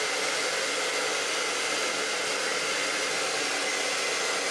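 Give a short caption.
Handheld hair dryer blowing hair dry: a steady rush of air with a faint constant whine, unbroken throughout.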